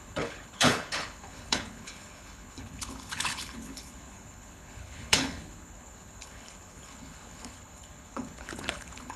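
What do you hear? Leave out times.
A large spoon knocking and scraping against a cooking pot as pieces of meat are spooned into thick soup and pushed around, with wet sloshing.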